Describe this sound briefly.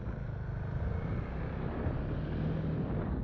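KTM Duke motorcycle engine pulling away under throttle, with wind noise on the helmet-mounted microphone.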